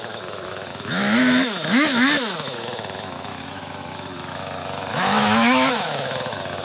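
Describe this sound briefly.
Petrol chainsaw cutting branches, revved in short bursts that rise and fall in pitch and dropping back to a steady idle between cuts.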